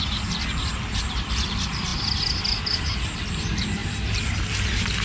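Outdoor ambience: a steady low rumble, with a run of high, quick chirps, about six a second, near the middle.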